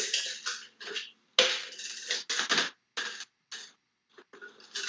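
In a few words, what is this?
wafer paper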